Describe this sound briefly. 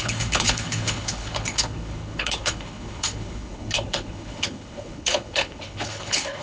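Irregular metal clicks and ticks as a bicycle pedal is tightened into the crank arm with a 15 mm wrench.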